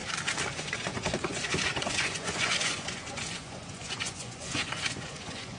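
A nestling bird giving many short, scratchy cheeps while held in the hand, mixed with the rustle of fingers handling it.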